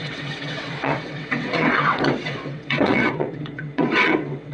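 A cooking spoon stirring and scraping through a watery potato-and-mince curry in a metal pot. There are a few separate strokes, and the loudest comes near the end.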